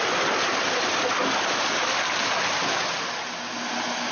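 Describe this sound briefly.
Heavy diesel trucks moving slowly, engines running under a steady rushing road noise.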